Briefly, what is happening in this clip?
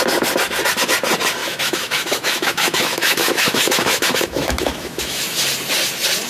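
Cotton cloth rubbing over the shell cordovan leather of an Alden 990 shoe, working in cleaning lotion: continuous quick back-and-forth strokes with a few brief pauses.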